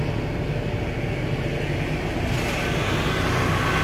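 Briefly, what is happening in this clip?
Steady street traffic noise, a low rumble of passing vehicles.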